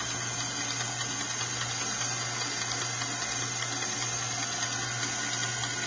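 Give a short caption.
KitchenAid Classic Plus stand mixer running steadily, very loud, its beater churning thick brownie batter in the stainless steel bowl: an even motor hum with the scrape and slap of the batter.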